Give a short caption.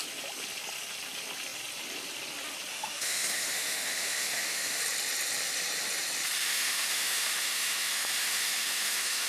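Snake pieces deep-frying in hot oil in a wok, a steady sizzle that jumps louder or softer at a few edits.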